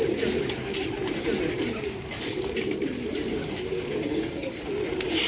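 A flock of domestic pigeons cooing continuously, many overlapping low calls, with a brief burst of wing flapping near the end.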